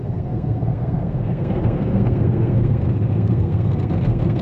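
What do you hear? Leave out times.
Automatic tunnel car wash heard from inside the car's cabin: water and soap spraying against the windshield and body in a steady wash of noise.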